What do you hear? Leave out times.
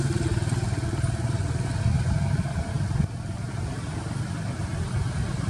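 Road traffic: engines of passing vehicles, a steady low rumble with no break.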